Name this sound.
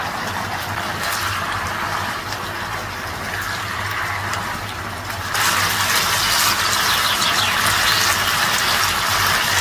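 frying pan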